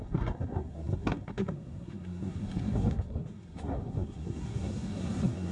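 Wind buffeting the microphone over the steady low hum of a fishing boat's engine, with a few knocks and clatters as plastic cooler lids are lifted and laid on the wooden deck.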